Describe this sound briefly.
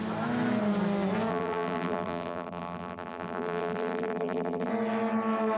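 Several radio-controlled model aircraft flying past together, their engines running as a chord of steady tones.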